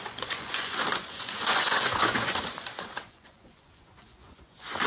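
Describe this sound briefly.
Acrylic paintbrush bristles stroking and dabbing paint on a stretched canvas and palette: a series of short, soft scratchy swishes with quiet gaps between them and a few light clicks.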